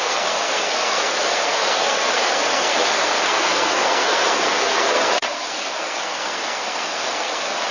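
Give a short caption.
Steady rushing of flowing water from lake streams and small cascades.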